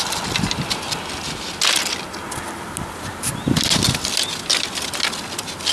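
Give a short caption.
Dry plant stems worked by hand against loose angular stones, giving an irregular run of crackles, clicks and scrapes, with several louder scraping bursts spread through.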